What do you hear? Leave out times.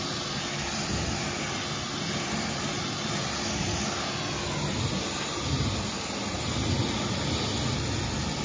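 Pressure-washer jet spraying water against a John Deere combine's painted metal side panels.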